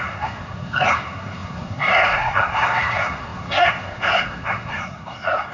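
A pack of beagles baying on a rabbit's trail: short rising-and-falling calls, several dogs at once, coming in clusters. The baying is the sign that the hounds are running the rabbit.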